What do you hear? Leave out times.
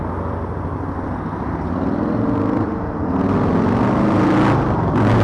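Hiboy S2 Pro electric kick scooter being ridden: its hub motor whines and shifts in pitch as the speed changes, over tyre and wind rush.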